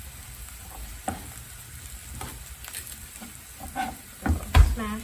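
Onions and carrots sizzling steadily in a hot frying pan, with a few sharp knocks of a chef's knife on a plastic cutting board as garlic cloves are smashed and cut. The loudest knock comes near the end.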